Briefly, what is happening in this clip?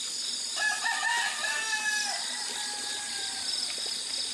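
Several roosters crowing back and forth at different distances.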